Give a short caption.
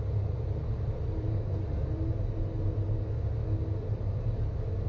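Hydraulic excavator's diesel engine running steadily, heard from inside the operator's cab as the boom and bucket are worked.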